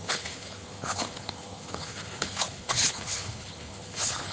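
Light rustles and taps of a folded paper sticker booklet being unfolded and handled over a cardboard box: a few short, scattered sounds.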